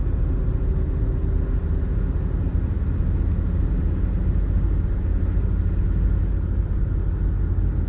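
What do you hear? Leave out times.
Steady in-cabin road noise of a car cruising at highway speed: a low, even rumble of tyres and engine.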